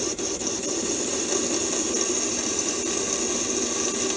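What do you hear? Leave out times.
Manual lathe cutting a convex radius on a spinning bar as the tool is fed in by hand.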